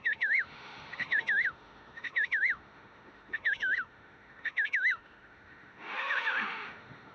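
Emperor penguin chick calling: repeated short whistled trills, each a burst of three or four quick sweeping notes, about once a second. A longer, fuller call with a lower voice comes faintly about half a second in and loudly near the end.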